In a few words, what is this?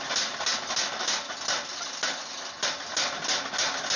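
power hammer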